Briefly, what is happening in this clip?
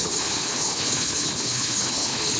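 Paint spray gun hissing steadily as it sprays paint.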